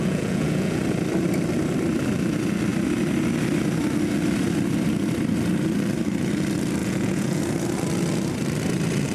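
A pack of dirt racing karts at race speed, their many small engines running together in a steady drone.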